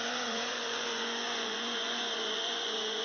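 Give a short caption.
Turbocharged Cummins diesel in a Pro Stock Diesel pickup running flat out while pulling the sled.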